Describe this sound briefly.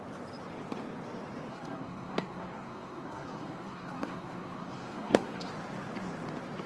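Tennis rally.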